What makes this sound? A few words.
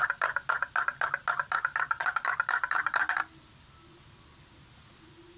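spoon in glass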